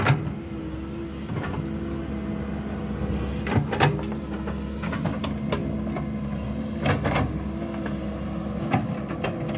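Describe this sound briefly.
Doosan DX140W wheeled excavator's diesel engine running steadily under hydraulic load while it digs.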